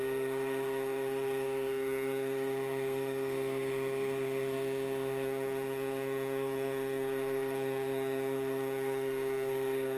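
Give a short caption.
The 40cc CRRC two-stroke gas engine of a giant-scale RC plane, heard up close from the airframe, running steadily in flight with its propeller turning.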